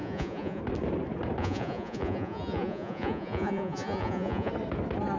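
Fireworks going off in a string of irregular, sharp bangs, several every second, with voices talking over them.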